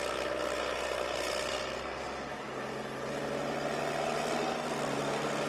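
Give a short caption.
Case IH Puma 225 CVX tractor's six-cylinder diesel running steadily under load while pulling a six-furrow plough on rubber tracks.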